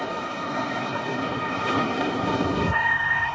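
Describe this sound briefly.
Trucks and vans driving by with engine and tyre noise that slowly gets louder.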